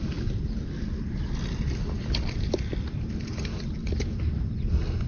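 Low, steady rumble of wind buffeting the microphone, with a few faint clicks.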